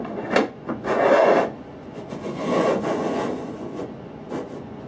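Mounting bar scraping as it is slid down through the slot of a bracket on the back of a flat-screen TV: a few light knocks, then two longer rasping scrapes, and a last knock near the end.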